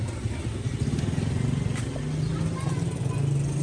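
A motor vehicle engine running with a low, steady rumble, a little stronger in the second half, with faint voices in the background.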